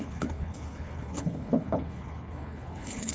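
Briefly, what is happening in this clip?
Irregular soft thumps and knocks with brief splashes: water sloshing in a large plastic water bottle as it is handled, and wet socked feet shifting on wet roof tiles.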